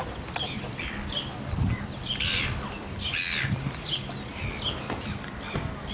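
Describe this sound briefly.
Birds calling: many short, high, arched chirps repeating over and over.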